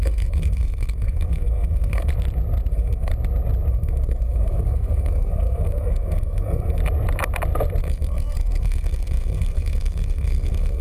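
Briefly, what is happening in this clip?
Steady low rumble of wind and road noise on the microphone of a camera riding on a moving bicycle, broken by a few short clicks or rattles.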